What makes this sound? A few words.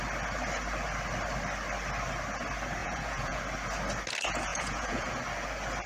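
background noise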